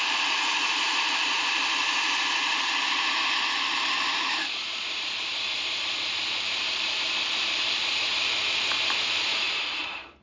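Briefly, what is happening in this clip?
Belt grinder grinding the bevel of a steel knife blade held against the running abrasive belt: a steady, loud hiss of abrasive on steel, throwing sparks.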